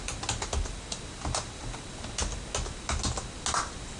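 Typing on a computer keyboard: irregular key clicks as a password is entered, with a louder keystroke near the end as the sign-in is submitted, over a steady low hum.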